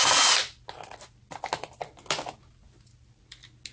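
Cordless drill-driver spinning briefly, for about half a second, as it drives out a screw from a battery module's orange cover. A few light clicks follow.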